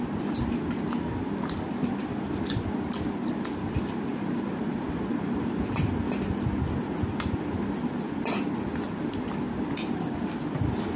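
Eating by hand from a steel plate: chewing and mouth smacks with fingers working rice, giving scattered small clicks, a few sharper ones standing out about three, six, eight and a half and ten seconds in.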